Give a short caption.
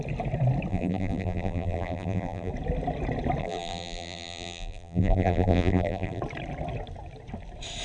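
Scuba diver's regulator breathing underwater.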